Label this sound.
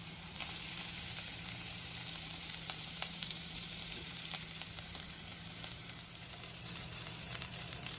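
frying meat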